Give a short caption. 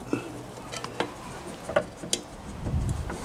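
Sparse metallic clicks and clinks of pliers gripping and working a drum brake shoe spring on a rear brake backplate.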